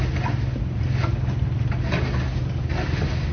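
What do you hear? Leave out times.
A small engine idling with a steady low hum.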